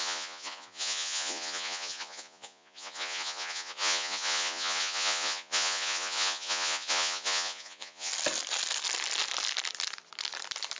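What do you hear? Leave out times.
Plastic and foil candy wrappers and packets crinkling as hands rummage through a pile of packaged sweets, almost without pause, with a few short breaks in the handling.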